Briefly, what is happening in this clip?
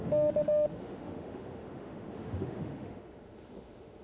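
Surf washing on a beach in steady, rolling waves.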